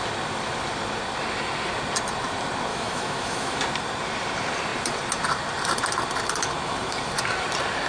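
Small sharp clicks of a new carbon brush and its spring being worked by hand into a plastic alternator brush holder. There is a single click about two seconds in, then a scattered run of clicks over the last three seconds, over a faint steady hiss.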